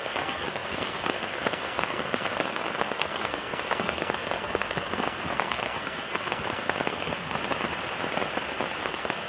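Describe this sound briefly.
Steady rain falling, with scattered single drops tapping close by.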